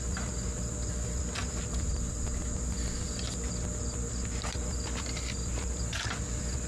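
Steady high-pitched insect chirring, as of crickets, over a low steady hum, with three short sharp clicks or knocks spread through.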